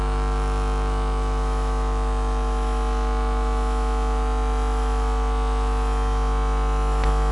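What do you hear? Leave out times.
Steady electrical mains hum with many buzzy overtones.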